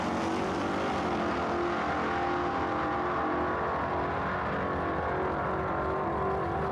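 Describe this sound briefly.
Two 1960s Super Stock muscle cars' V8 engines held at high revs on the starting line.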